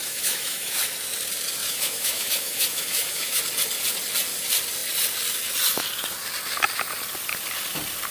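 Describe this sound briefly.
Homemade single-cylinder steam engine, fed steam from a pressure cooker through a hose, hissing with a regular puff of exhaust as it turns.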